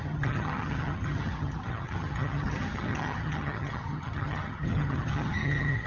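Celluloid-style table tennis ball clicking off bats and table in a serve and rally, with heavy thumps of footwork about five seconds in and a brief high squeak just after.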